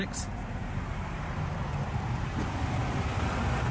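Nissan Rogue's 2.5-litre four-cylinder engine idling with a steady low hum, and a rushing outdoor noise growing slightly louder toward the end.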